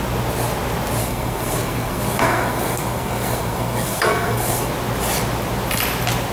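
Hand sanding tool rubbing along the raw edge of a leather bag in short scratchy strokes, smoothing the rough, fuzzy cut edge, with two louder scrapes about two and four seconds in.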